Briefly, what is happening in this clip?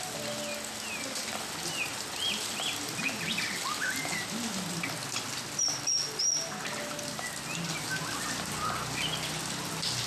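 Steady rain falling on wet ground and cages, with caged songbirds chirping and whistling on and off.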